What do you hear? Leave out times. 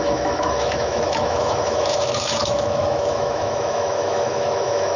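Twin-shaft shredder running with a steady hum while a wooden table tennis paddle is pushed down onto its cutters, giving a few sharp knocks.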